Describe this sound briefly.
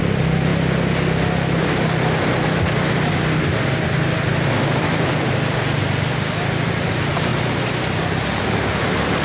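Small waves washing on the shore in a steady hiss.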